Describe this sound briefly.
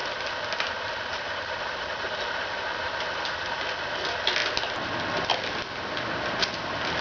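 Steady background hum with scattered light knocks and taps from handling the riveted sheet-aluminium body of a resonator ukulele.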